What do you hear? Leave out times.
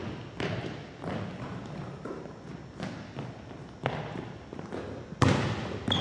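Basketball bouncing on a hardwood gym floor during dribbling and passing.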